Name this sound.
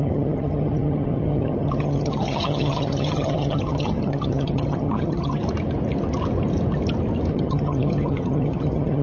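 water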